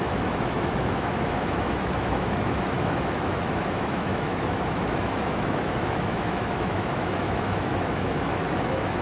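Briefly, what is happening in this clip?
Water cascading down a fountain's rippled surface, a steady rushing noise that covers the road traffic passing underneath.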